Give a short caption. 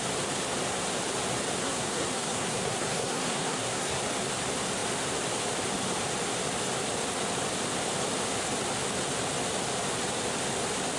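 Waterfall pouring over a wide rock ledge into a pool: a steady, loud rush of falling water.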